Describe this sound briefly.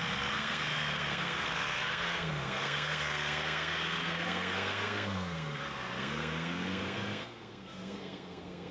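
Modified off-road 4x4's engine revving hard under load as it works over dirt mounds, its pitch repeatedly dropping and climbing again, over a hiss of tyres and spraying dirt.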